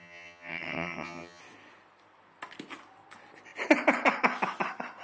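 Continental Bulldog making short breathy, grunting vocal sounds as it begs for a snack: one burst about half a second in, then a quick run of short pulses about three and a half seconds in, around seven a second.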